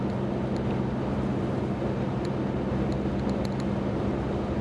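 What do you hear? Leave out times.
Car driving at highway speed, heard from inside the cabin: a steady engine hum over the even rush of tyre and road noise.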